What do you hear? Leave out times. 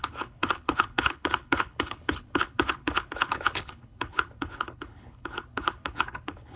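Colored pencil shading on paper in rapid back-and-forth strokes, a dry scratching rasp.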